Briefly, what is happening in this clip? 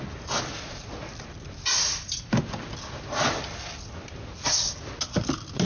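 Rice being taken from a plastic lidded storage bin into a stainless steel bowl: several short rustling pours of grain and small knocks of lid and bowl, with one sharp click.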